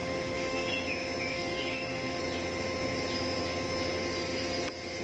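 Steady machine hum holding several fixed tones, with a few short bird chirps about a second in.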